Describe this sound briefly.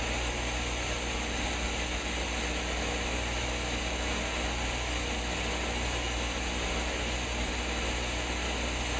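Ninja countertop blender running, blending frozen fruit, baby spinach and soy milk into a smoothie.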